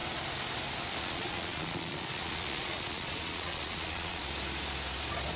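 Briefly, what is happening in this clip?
Band sawmill running steadily, a continuous mechanical din of the saw and its engine while trembesi (rain tree) slabs are fed through it.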